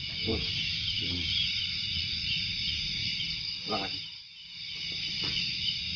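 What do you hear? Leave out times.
Night insects, crickets or similar, chirping steadily in a fast pulsing trill.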